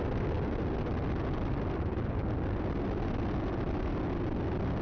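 Launch noise of Space Shuttle Discovery's solid rocket boosters and three main engines as it climbs away: a steady, low rumble.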